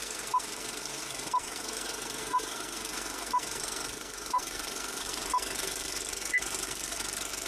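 Film projector running with a steady mechanical clatter, under a film-leader countdown beeping once a second: six short beeps at one pitch, then a seventh, higher beep.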